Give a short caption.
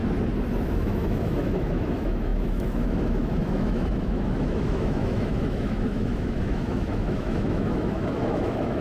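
Double-stack container freight train rolling across a steel trestle bridge.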